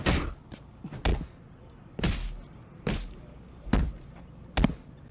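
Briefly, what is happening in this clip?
A wooden stick striking a person lying on the ground again and again.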